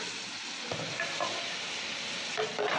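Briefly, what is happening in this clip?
Metal ladle scraping and knocking around a steel wok as the masala fries and sizzles over a high flame.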